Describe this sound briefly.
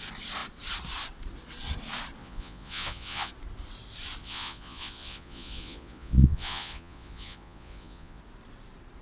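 Scratchy rubbing close to the microphone in short, irregular strokes.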